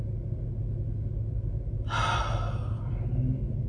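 A woman sighs once, a long breathy exhale about two seconds in that fades away. Under it runs the steady low rumble of a car cabin on the move.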